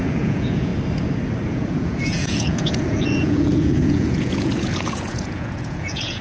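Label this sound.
ambience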